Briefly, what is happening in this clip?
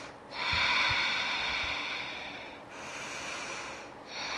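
A woman's slow, audible breathing.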